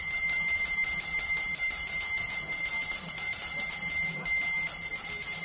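Brass puja hand bell (ghanta) rung rapidly and continuously in a Hindu puja, a loud, steady, high ringing that starts abruptly.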